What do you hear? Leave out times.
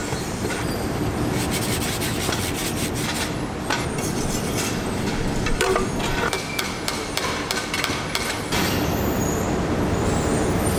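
Aluminium frying pans being scraped and knocked by hand with a wire brush: a quick run of scratches and clicks.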